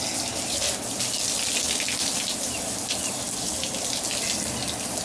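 Water from a garden hose spraying and splashing over a freshly plucked, gutted chicken carcass as it is rinsed.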